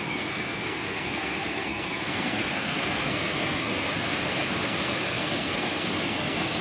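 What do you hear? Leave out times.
Waterfall: whitewater pouring over rock, a steady rushing of falling water.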